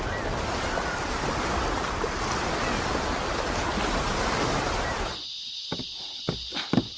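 Ocean surf washing onto a rocky sand beach: a steady rush of breaking waves. About five and a half seconds in it cuts off, leaving insects chirring steadily with a few light knocks.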